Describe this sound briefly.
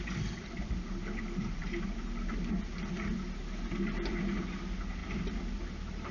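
Small boat at sea: steady low rumble of wind and water against the hull, rising and falling unevenly.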